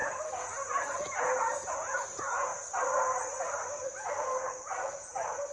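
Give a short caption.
An animal whining and yelping in short, repeated, pitch-bending calls, over a steady high-pitched hum.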